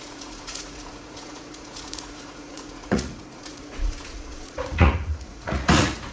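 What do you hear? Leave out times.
Kitchen utensil noises over a steady low hum: a couple of sharp knocks.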